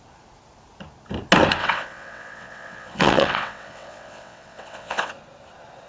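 Framing nail gun firing twice, about a second and a half apart, driving nails through OSB sheathing into the wall framing; each shot is a sharp crack with a short ring after it. A softer knock follows about four and a half seconds in.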